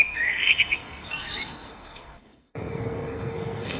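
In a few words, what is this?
bird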